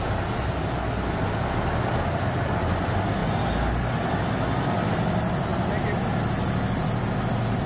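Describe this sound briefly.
Water-taxi canal boat's engine running loud and steady under way, with water rushing past the hull.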